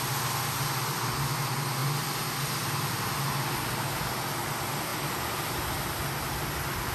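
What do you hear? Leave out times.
Single-disc rotary floor machine running steadily as its brush shampoos a wet, foaming rug: a constant motor hum under an even scrubbing hiss.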